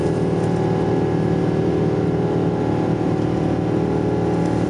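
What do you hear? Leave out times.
Boeing 777-200ER engines heard from inside the passenger cabin during the climb after takeoff.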